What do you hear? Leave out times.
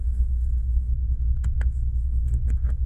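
A steady low hum runs under scattered small scrapes and clicks as a thin pry tool cuts through the screen adhesive around an iPhone 12's frame.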